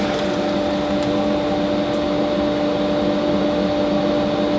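Workshop dust-extraction vacuum running steadily with a constant motor hum, drawing sawdust through a flexible hose and pipe nozzle swept over an MDF router table.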